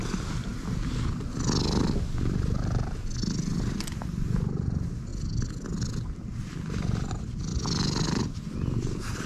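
A stray domestic cat purring steadily, close up, as it is stroked, with brief rustling sounds every second or two.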